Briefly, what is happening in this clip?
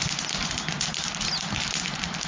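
Wood campfire crackling.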